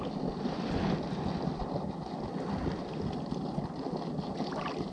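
Wind on the microphone over small lake waves lapping against shore rocks, a steady low rush, with a few light ticks near the end.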